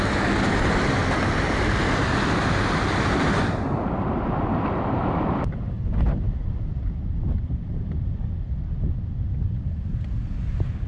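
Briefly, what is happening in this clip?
Wind buffeting the microphone over lake waves washing against a concrete shoreline.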